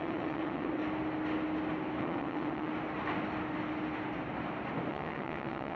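Jet engines of a taxiing Boeing 767 freighter at idle power: a steady rushing noise with a steady low hum.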